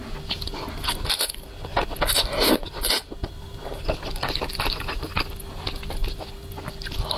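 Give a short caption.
Close-miked eating of spicy instant noodles.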